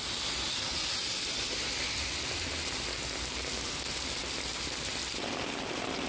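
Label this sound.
rain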